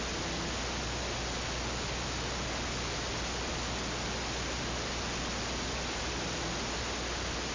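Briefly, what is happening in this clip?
Loud, steady hiss of static noise with a low electrical hum underneath, unchanging throughout; no game sounds come through it.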